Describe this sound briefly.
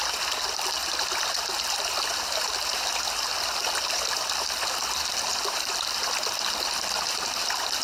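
Steady soft rain: an even, unbroken hiss of falling rain with no single drops standing out.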